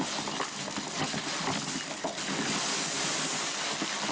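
Tissue paper rustling and crinkling as it is pulled out of a gift bag.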